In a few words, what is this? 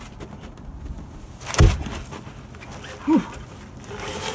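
log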